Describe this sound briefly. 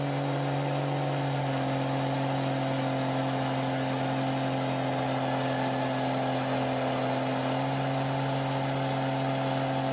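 Lifted mud truck's engine, exhausting through a hood stack, held at high, nearly steady revs as it churns through a mud pit, with a few short steps up in pitch.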